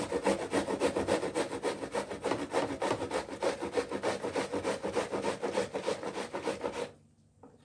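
Onion being grated on a stainless-steel grater: fast back-and-forth rasping strokes, several a second. The strokes stop briefly near the end, then start again.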